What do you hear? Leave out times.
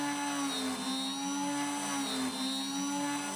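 DIY CNC router spindle, driven by a brushless DC RC airplane motor, running and cutting a wavy groove into a wooden board.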